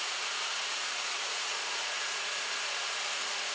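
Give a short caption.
Pressure-washer-fed 24-inch stainless steel surface cleaner running on concrete: a loud, steady hiss of high-pressure water jets from its spinning arm spraying the floor.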